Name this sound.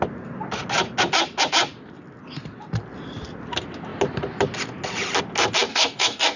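clicks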